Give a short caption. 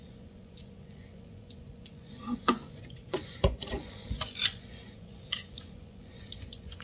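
Chopstick poking down into a glass mason jar packed with dressed tomato, cucumber and onion slices: scattered light clicks and knocks against the glass with soft squishes of wet vegetables.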